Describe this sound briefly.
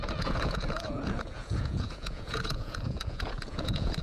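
Mountain bike rattling over rough, wet singletrack at speed, with many sharp knocks and clicks from the frame and drivetrain over a continuous rumble of tyres and wind on the microphone.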